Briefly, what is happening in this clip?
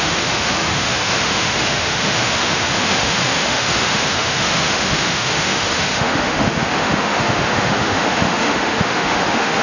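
Fast mountain river rushing over rocks in whitewater rapids.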